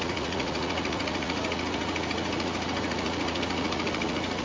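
John Deere 400 garden tractor's engine running steadily.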